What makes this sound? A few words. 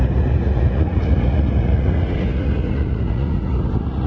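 machinery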